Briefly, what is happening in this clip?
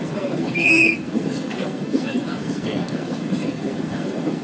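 Train running along the line, heard from inside the carriage: a steady rumble from the wheels on the rails.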